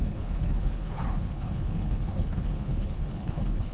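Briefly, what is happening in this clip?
Steady low rumble of a car driving on a wet road, heard from inside the cabin.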